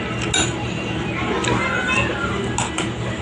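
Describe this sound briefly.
A spoon clinking against a dinner plate: about five sharp, separate clinks.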